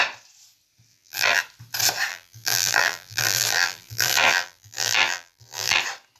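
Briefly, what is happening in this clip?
Chef's knife cutting and dicing an onion on a wooden cutting board.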